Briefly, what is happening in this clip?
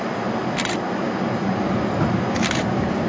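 Fukui Railway FUKURAM low-floor tram braking into the platform and stopping.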